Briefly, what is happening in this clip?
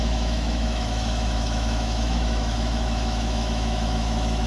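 Branson compact tractor's diesel engine running at a steady speed, driving the hydraulics as the rear backhoe digs.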